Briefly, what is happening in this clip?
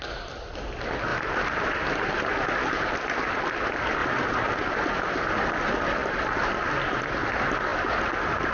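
A congregation clapping.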